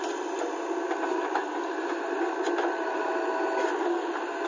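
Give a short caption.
JCB 3DX Plus backhoe loader's diesel engine running steadily while the backhoe arm works, with a faint steady whine over it and a few light clicks.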